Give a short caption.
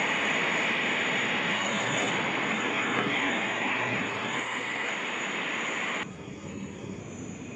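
Jet engines of a formation of Aermacchi MB-339 jet trainers running, loud with a steady high whine.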